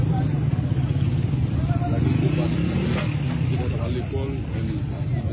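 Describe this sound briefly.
Street sound: heavy truck and motorcycle engines running steadily, with a hubbub of people's voices over them.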